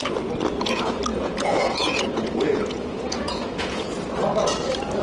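Metal spoons and chopsticks clicking against earthenware soup bowls, with chewing, as two people eat soup. Faint chatter runs underneath.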